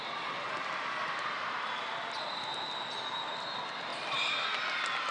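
Din of a large hall full of volleyball matches: constant crowd chatter and shouts, with volleyballs being struck and bouncing on the courts.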